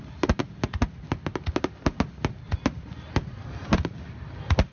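Aerial fireworks display going off in a dense barrage: shells bursting in quick, irregular succession, several bangs a second, over a steady low rumble, with the loudest bang about three and a half seconds in.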